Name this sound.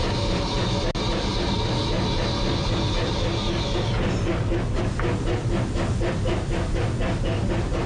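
steam locomotive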